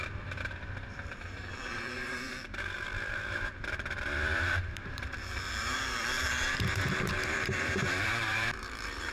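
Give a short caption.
A vintage motocross bike's engine revving hard and easing off over and over as it is ridden across a rough field, its pitch rising and falling with each burst of throttle.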